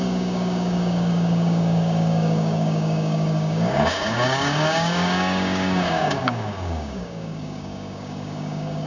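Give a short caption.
2007 Toyota Camry SE engine heard through its factory muffler at the tailpipe.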